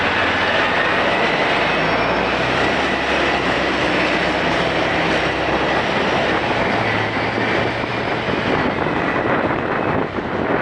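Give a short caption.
Street traffic heard from a moving bicycle: steady engine and road noise from a city bus just ahead and other vehicles.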